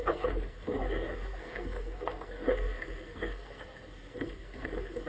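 Small river chop slapping and splashing irregularly against the rubber tube of an inflatable boat, over a low rumble of wind buffeting the microphone.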